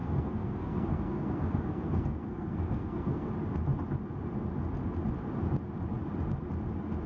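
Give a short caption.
Steady rumble of a car driving at road speed, tyre and engine noise heard from inside the cabin.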